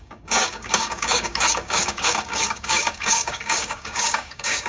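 Ratcheting ring spanner clicking in quick repeated strokes, about three a second, as it runs a nylock nut down a bolt. The strokes start about half a second in.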